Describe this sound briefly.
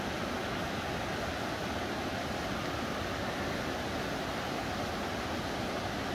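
Mountain river rushing over and between large boulders in small cascades and rapids, a steady full rush of white water with no break.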